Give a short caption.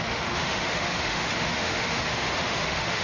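Steady, even whooshing noise of room ventilation running, with no distinct knocks or clicks.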